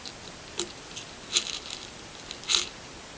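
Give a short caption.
European hedgehog crunching dry kitten kibble from a feeding tray: irregular clusters of faint, crisp crunches and clicks.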